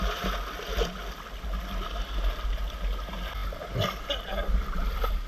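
Rushing river water around an inflatable raft, with wind rumbling on the microphone and a few short knocks or splashes.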